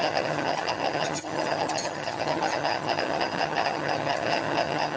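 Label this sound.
lathe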